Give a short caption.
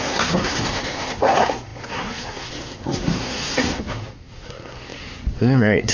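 Shrink-wrapped cardboard boxes of trading cards being handled on a table: scattered plastic crinkles and light taps and scrapes of the boxes.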